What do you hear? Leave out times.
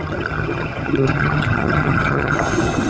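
A scuba diver breathing through a regulator underwater.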